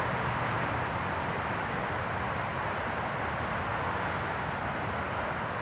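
Steady, even hum of distant road traffic, with no separate events standing out.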